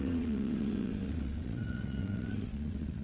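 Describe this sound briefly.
ATV engines, among them a Can-Am Outlander XMR 850's V-twin, running and revving.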